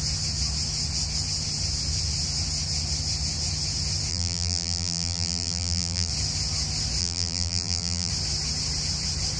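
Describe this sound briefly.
Steady high-pitched insect chorus over a low steady hum.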